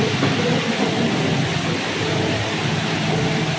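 Steady hiss of room noise with one light click just after the start, from a wooden ruler pressed against a whiteboard while a straight line is ruled with a marker.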